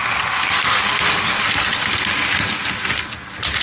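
HO-scale model freight cars rolling past on sectional track: a steady metallic hiss of wheels on rail, broken by irregular small clicks. It fades after about three seconds, with a few more clicks near the end.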